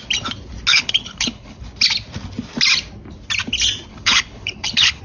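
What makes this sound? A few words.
parrot chick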